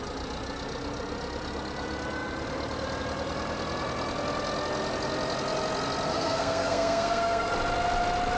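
1928 SOS QL bus's 4¼-litre side-valve engine and four-speed crash gearbox pulling the bus along, with a whine that rises steadily in pitch and grows louder as it gathers speed. The sound cuts off near the end.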